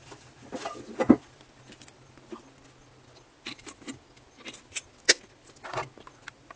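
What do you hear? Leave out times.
Plastic and glass bottles handled and set down on a bamboo-slat floor: scattered clicks and knocks over a faint steady high hiss.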